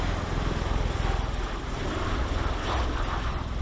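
Several V-22 Osprey tiltrotor aircraft flying overhead: the steady rush of their proprotors and turboshaft engines, with a fast low throb from the rotor blades.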